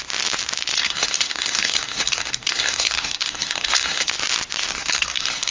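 Crackling static: a steady hiss scattered with irregular sharp clicks and pops, several a second.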